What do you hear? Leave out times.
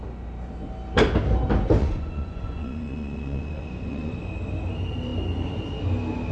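R160A subway car pulling out of a station, heard from inside.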